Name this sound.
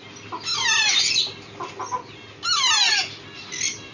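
parakeet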